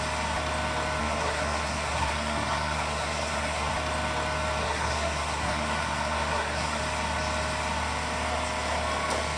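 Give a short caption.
A fishing boat's machinery running on deck: a steady, unchanging low drone with a faint steady hum above it.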